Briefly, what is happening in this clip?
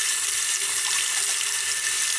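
Bathroom sink tap running steadily into the basin, with a safety razor held under the stream to rinse it.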